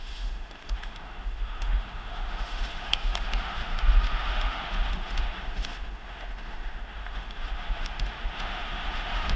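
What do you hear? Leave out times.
Mountain bike descending a loose gravel and dirt trail at speed: tyres rumbling and crunching over stones and the bike rattling and clattering over bumps, with wind buffeting the camera microphone.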